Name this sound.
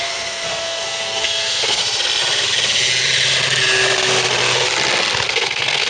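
RC plane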